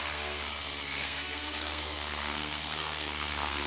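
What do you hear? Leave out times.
ALZRC Fast Devil 420 electric RC helicopter running and hovering low, its main rotor spinning with a pitch that wavers slightly as the speed changes. A steady high whine runs over it.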